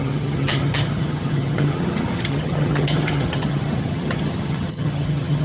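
Scattered light clicks and taps over a low, steady pulsing hum, with one short high-pitched clink about four and a half seconds in.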